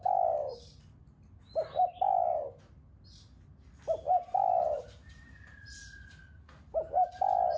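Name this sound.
dove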